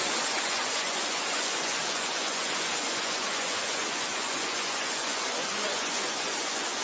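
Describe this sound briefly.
Stream water rushing and cascading over rocks: a steady, unbroken rushing noise.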